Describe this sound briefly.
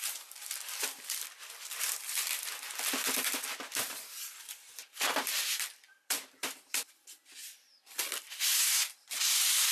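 A taped cardboard shipping box being handled and cut open with a utility knife.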